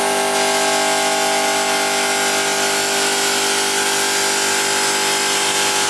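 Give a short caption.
Bridge saw's circular blade cutting a stone slab: a steady motor whine with a continuous grinding hiss.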